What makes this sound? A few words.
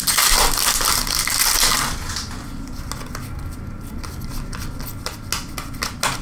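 card pack wrapper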